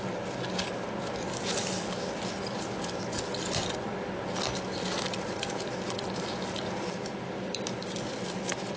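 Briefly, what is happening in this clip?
Handling noise from a lanyard's metal clip and badge reel: scattered small clicks and soft rustling over a steady low hum.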